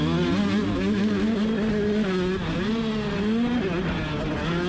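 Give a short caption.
125cc two-stroke motocross bike engine at race pace, revving hard, its pitch climbing and dropping again and again through gear changes and throttle.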